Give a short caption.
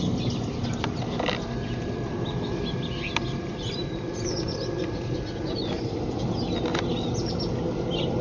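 Garden songbirds chirping and calling on and off, many short overlapping chirps, over a steady low background noise.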